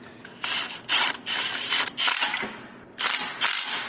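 Ratcheting clicks from hand-tool work on a metal bracket, in about four short runs of under a second each with brief pauses between them.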